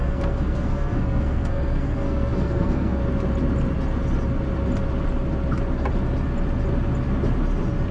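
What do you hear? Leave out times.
Massey Ferguson 5445 tractor's 4.4-litre Perkins common-rail diesel running steadily.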